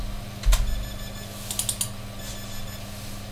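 Computer keyboard keys tapped a few times, short scattered clicks over a steady low hum.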